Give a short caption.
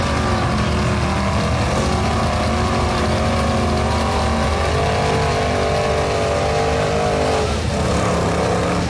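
Big-engined lifted mud trucks running loud and steady.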